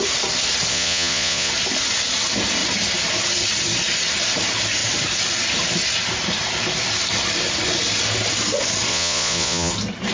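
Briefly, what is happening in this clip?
Water running steadily from a sink tap as a hand is rinsed under it.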